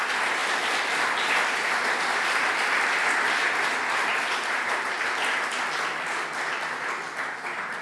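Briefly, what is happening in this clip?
Audience applauding.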